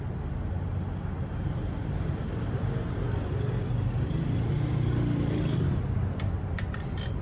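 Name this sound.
rumble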